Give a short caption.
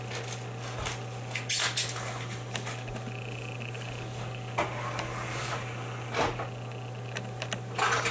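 Irregular clicks, taps and short rustles over a steady low hum.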